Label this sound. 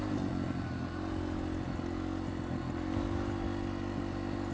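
dirt bike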